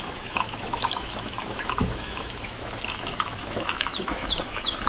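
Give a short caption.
Coffee poured from a camp-stove pot with a built-in press into a mug: a faint trickling pour.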